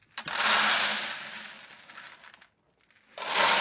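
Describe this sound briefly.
Dried pinto beans poured into empty plastic five-gallon buckets.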